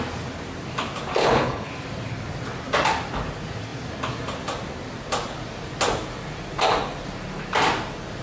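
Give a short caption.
Knuckles knocking on a wooden door.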